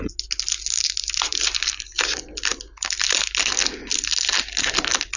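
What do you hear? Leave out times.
Close-miked eating sounds: a few soft wet mouth sounds.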